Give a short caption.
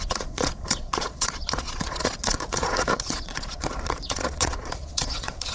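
A metal spatula stirring and scraping a stiff cement-based hydraulic sealing compound in a plastic tub as it is mixed with water for filling cracks in concrete: a fast, continuous run of gritty scrapes and clicks, with a couple of louder knocks against the tub.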